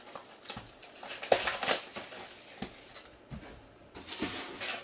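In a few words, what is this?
card packaging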